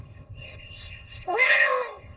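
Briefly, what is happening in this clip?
Tabby kitten meowing.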